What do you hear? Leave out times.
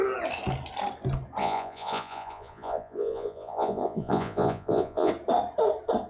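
A man gagging with a burp-like retch in disgust.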